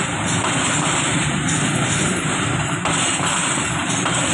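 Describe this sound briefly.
Passenger train carriages rolling past close by at steady speed: a loud, continuous rumble with the wheels clattering over the rail joints.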